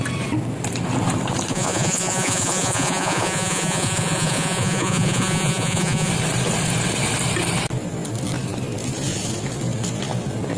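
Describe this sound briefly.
Sesame-coated pastry pockets deep-frying in hot oil in a pan: a steady sizzle with a few light clicks.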